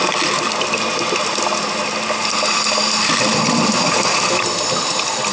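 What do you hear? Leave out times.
Underwater scuba breathing.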